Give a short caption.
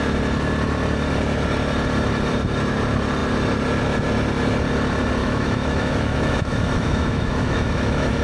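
ATV engine running steadily at cruising speed, heard from the rider's seat, with low rumble from the ride.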